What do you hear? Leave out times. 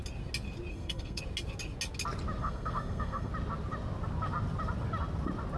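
A run of sharp clinks.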